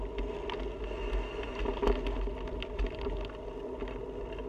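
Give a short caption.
A bicycle rolling along a concrete sidewalk, heard from a camera mounted on the bike: a steady rumble of tyres and road with many small clicks and rattles, and a few sharper knocks, as it runs over the cracks and joints in the pavement.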